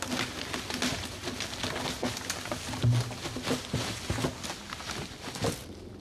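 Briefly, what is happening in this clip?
Irregular crunching and rustling in dry fallen leaves on the forest floor.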